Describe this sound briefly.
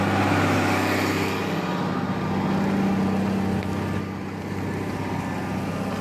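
New Holland T8030 tractor's diesel engine running steadily under load while pulling a plough, a loud, even low drone.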